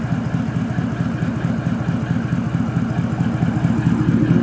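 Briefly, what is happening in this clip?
Toyota 76 Series LandCruiser's 4.5-litre twin-turbo diesel V8 running at the tailpipe of a 3-inch turbo-back exhaust, a steady even pulsing idle.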